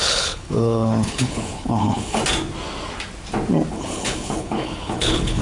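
A man's drawn-out hesitation sound, a few faint voice fragments, and faint clicks and rustles of handling.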